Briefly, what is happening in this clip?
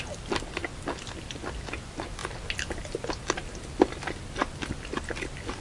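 Raw octopus tentacles handled with the fingers on a ceramic plate.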